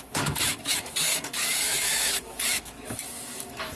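Cordless drill-driver running in several short stop-start bursts, with one longer run in the middle, as it backs out the screws holding a cooler's evaporator coil.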